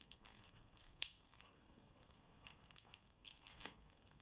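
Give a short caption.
Clear plastic shrink wrap being torn and peeled off a deck of playing cards: scattered crinkling and tearing.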